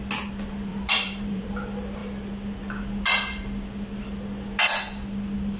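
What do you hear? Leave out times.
Hands patting and slapping ghee-coated feteer dough spread thin on a large round board. A few separate taps come first.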